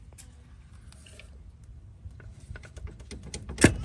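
Light plastic clicks and taps as a distributor rotor is handled and pulled clear of the distributor shaft, ending in one sharper knock near the end.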